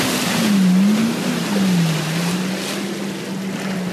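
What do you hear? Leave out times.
Jet ski engines running at speed over water rushing and splashing, with wind on the microphone.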